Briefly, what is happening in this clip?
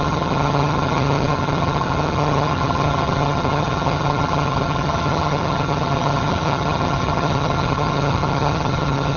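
Cessna A150 Aerobat's four-cylinder Continental O-200 engine and propeller running at a steady cruise setting, heard from inside the cockpit as a constant hum with rushing air noise over it.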